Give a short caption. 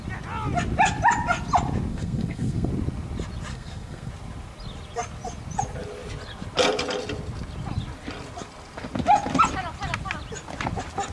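A dog barking in several volleys of short, quick barks spread through the clip.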